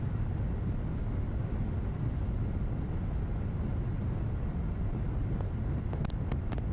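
Steady low rumble of wind buffeting the microphone on a moving Yamaha Fazer motorcycle, its engine running at a steady pace underneath. A few light clicks come about six seconds in.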